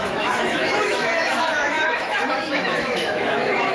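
Many people talking at once in a large room: a steady hubbub of overlapping conversation with no single voice standing out.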